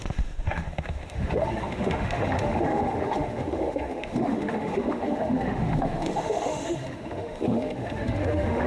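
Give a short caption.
Scuba exhaust bubbles gurgling irregularly underwater, heard muffled, with most of the sound low and dull.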